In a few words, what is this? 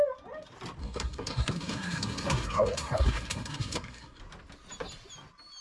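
dog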